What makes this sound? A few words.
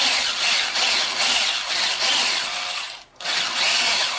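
hand mixer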